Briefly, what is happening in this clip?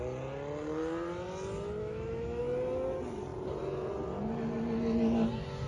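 Performance cars accelerating hard past, engines revving with pitch climbing and dropping through gear changes.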